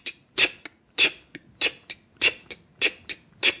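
A man's mouth making short hissing "ts" sounds to imitate hi-hats in an even eighth-note rhythm, about three a second. Every other hiss is louder, marking the beat, with softer ones on the upbeats between.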